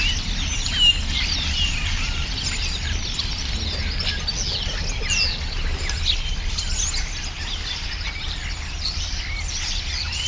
Kirchmöser Ost - starlings /w air traffic noise
many Starlings gathering in the trees around, unfortunately I've missed the moment a minute later, when they all flew away in one great rush. Constant rumble of aircraft on this Sunday afternoon in early autumn.
(Sony PCM D50, Primo EM172)
Brandenburg, Deutschland, 25 September 2022, ~13:00